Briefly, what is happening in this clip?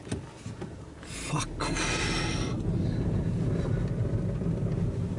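A car driving on a gravel road, heard from inside the cabin. After a few clicks.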